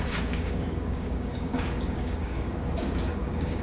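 Sliced raw potatoes being tipped from a plate into a pot of chicken curry with milk, giving a few faint soft splashes and drips over a low steady hum.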